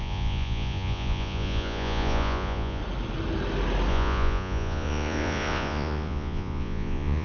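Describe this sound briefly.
Wind rushing over the microphone of a road bike rolling downhill at speed.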